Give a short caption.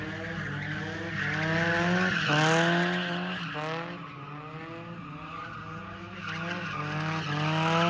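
Mazda Miata doing donuts.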